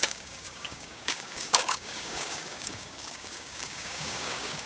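Footsteps and scuffs on a sandy shore littered with dry reeds and driftwood, with a few sharp clicks and knocks, over a soft wash of small waves at the water's edge.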